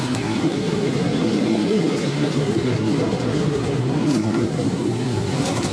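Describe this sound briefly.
Steady cabin rumble of a Boeing 777-300ER rolling along the runway after landing, heard from inside the cabin: the GE90-115B engines hum with a few steady tones over the noise of the wheels and airflow.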